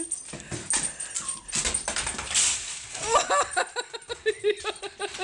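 A Labrador's claws clattering and scrabbling on a vinyl kitchen floor as it chases a thrown tennis ball and skids, with sharp knocks among the clicks. From about three seconds in comes a quick run of short high-pitched cries, about four a second.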